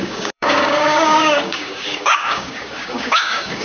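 Puppies whining, then two sharp yips about a second apart.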